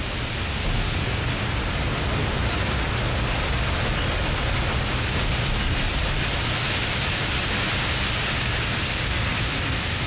a storm arrives (Sony PCM D50, DPA4060)
Berlin, Germany, 5 October 2017